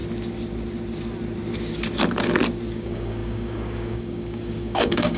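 Small plastic clicks and rattles from handling a glitter shaker bottle and its cap: two short bursts, one about two seconds in and one near the end, over a faint steady hum.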